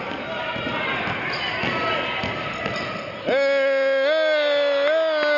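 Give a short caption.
Basketball game sounds in an echoing gym: a ball bouncing on the hardwood court with players' and spectators' voices.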